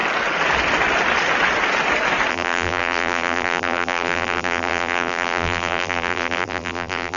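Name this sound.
applause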